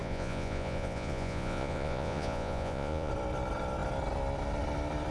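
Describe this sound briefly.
Motorcycle engine running while riding, its pitch rising and falling again and again as the rider speeds up and slows down, over a constant rush of wind and road noise.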